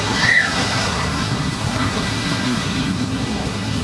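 Engines of a city bus and the cars around it running in a traffic jam: a steady low drone. About half a second in there is one short high chirp.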